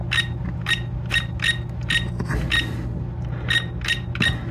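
ToolkitRC M6D charger's scroll wheel being turned notch by notch, each notch giving a short, high click-beep, about three a second, with a pause of about a second near the middle. The wheel is stepping a cell-voltage calibration value.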